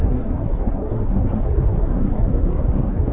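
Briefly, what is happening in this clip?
Brown noise: a steady, deep, even rush, loudest in the low end and falling away toward the highs, with no changes.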